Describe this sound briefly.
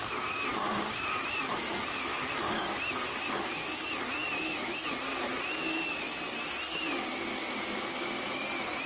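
Onegreen 36V brushless cordless chainsaw cutting through a 300×300 mm timber beam, its motor pitch wavering under load as the chain chews through the wood, running on slightly discharged batteries.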